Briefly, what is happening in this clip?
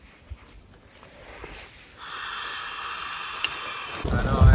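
Fire from a fuel puck and twigs burning in a folding steel Firebox stove.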